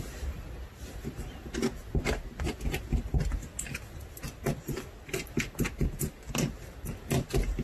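Small plastic spoon clicking and scraping against the inside of a small plastic cup while glitter is stirred into liquid resin: faint, irregular little clicks that come thicker from about one and a half seconds in.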